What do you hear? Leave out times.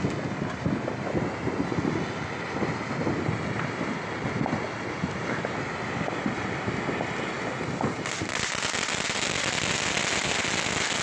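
Several ground fountain fireworks spraying sparks at once, a continuous crackling hiss dotted with small pops.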